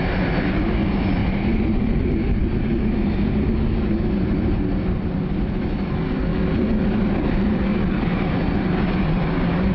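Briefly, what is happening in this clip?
Jet airliner engines running, loud and steady, mostly a low rumble with a faint steady hum above it.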